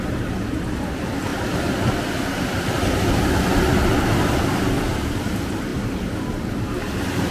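Sea waves washing onto the shore, swelling to a peak about halfway through and then easing off.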